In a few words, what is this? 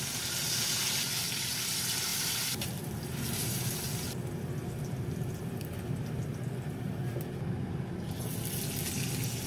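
frying food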